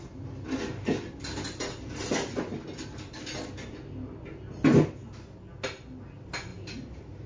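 Dishes and cutlery clattering as they are handled at a kitchen counter: a run of knocks and clinks, with the loudest clank about four and a half seconds in.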